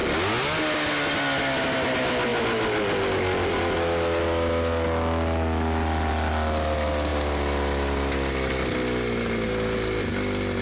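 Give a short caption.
Johnson 9.9 Seahorse two-stroke outboard motor running loud and close.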